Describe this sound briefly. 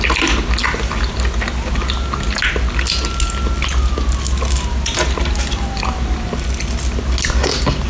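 Close-up eating sounds: chewing, lip smacks and sucking on spicy seafood and saucy prawns, with many short sharp clicks.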